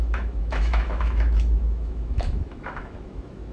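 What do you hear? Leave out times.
Handling noise close to a phone's microphone: a run of clicks and knocks.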